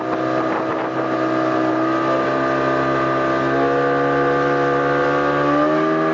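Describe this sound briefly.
Motorised watercraft engine running hard, its pitch shifting up and down as the throttle changes.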